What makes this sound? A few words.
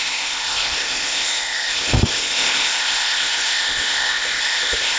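hair clippers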